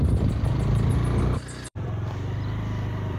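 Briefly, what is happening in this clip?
A road vehicle's engine running steadily as it drives along a village road.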